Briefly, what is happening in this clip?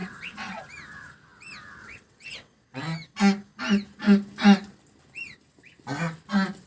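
White domestic goose calling in repeated runs of three to six short, low honks while feeding, with goslings peeping faintly.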